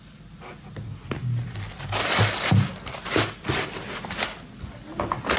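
Packaging crinkling and rustling as purchases are handled, starting about two seconds in, with a few sharp, louder crackles.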